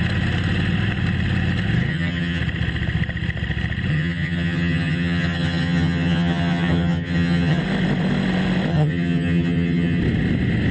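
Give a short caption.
KTM 950 Adventure S's V-twin engine pulling the bike along a dirt track at a steady pace.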